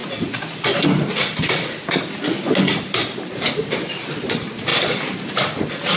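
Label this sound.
chess pieces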